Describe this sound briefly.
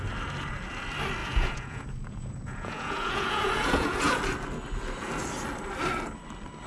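RC rock crawler's electric motor and gears whirring as it climbs over rocks, tyres crunching and scraping on stones, over the rush of a shallow stream and wind on the microphone.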